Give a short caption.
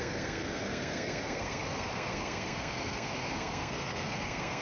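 River water rushing over a rock shelf and through small rapids, a steady, even rush.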